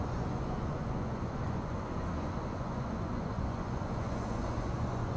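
Steady low rumble of the Carnival Glory, a large cruise ship under way close by, mixed with wind noise on the microphone.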